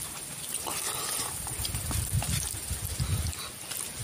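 Fingers mixing rice and pork curry on a steel plate: soft wet clicks and squishes, with a low rumble in the second half.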